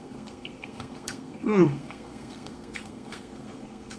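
Light clicks of a metal fork on a ceramic plate while an omelette is cut and a bite is lifted, with faint chewing. About two seconds in there is a short falling vocal sound from the eater, the loudest moment.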